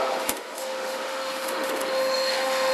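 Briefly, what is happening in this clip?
A few light metallic clicks of a hex key and metal parts at a roof-rack crossbar mount, with rustling of hands.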